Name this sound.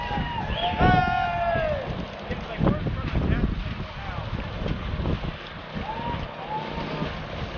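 wind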